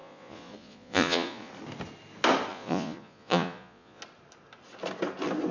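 Three sharp knocks or clunks about a second apart, each dying away quickly, then softer rattling handling noise near the end.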